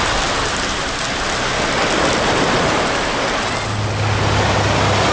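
Bone-in rib steak sizzling on the grate of a Pit Boss portable charcoal grill, a steady crackling hiss. A low steady hum comes in about three and a half seconds in.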